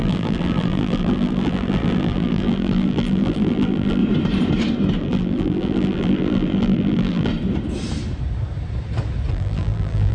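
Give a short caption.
OO gauge model trains running on the layout's track: a steady rumble of wheels and motors.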